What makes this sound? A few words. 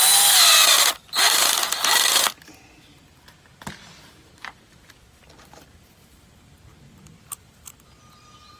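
power drill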